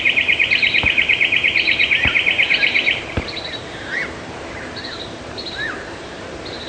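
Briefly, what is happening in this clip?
Outdoor animal calls.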